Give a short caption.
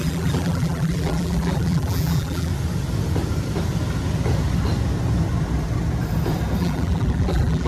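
Train passing at speed, a steady rumble of the carriages with wheels clacking over rail joints.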